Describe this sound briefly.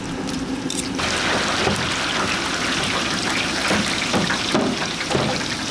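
Simmering sauce bubbling over a steady low hum, with the odd clink.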